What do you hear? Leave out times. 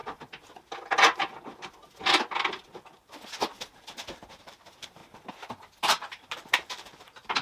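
Irregular metallic clinks, clatters and knocks of hand tools and bolts being worked under a car while the subframe bolts are fitted.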